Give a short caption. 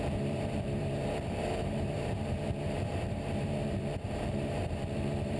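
Porsche 911 GT3 R race car's flat-six engine running, heard from inside the car, at fairly steady revs.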